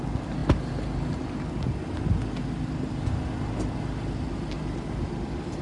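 A 2019 Honda Pilot's 3.5-litre V6 idling steadily, a low even hum, with one sharp click about a second in.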